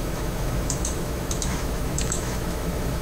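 Computer mouse clicking: about five short pairs of sharp clicks, irregularly spaced, over a faint steady low hum.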